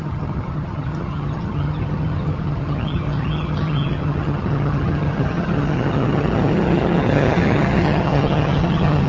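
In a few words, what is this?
traffic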